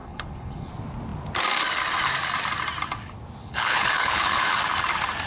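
Tool working the oil pump's 15 mm bolt loose: a short burst of mechanical noise, then after a pause a longer run of about two seconds.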